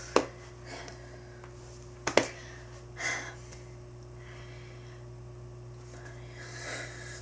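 A woman's breathy sounds, short gasps and sighs with no words, with two sharp knocks about a half and two and a half seconds in, over a steady hum.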